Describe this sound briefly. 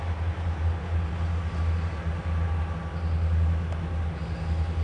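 Two EMD diesel-electric freight locomotives, an SD70M-2 leading, running with a steady low engine rumble that grows louder as the train draws near.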